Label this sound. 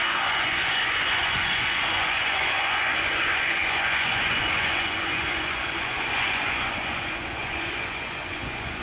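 jet engine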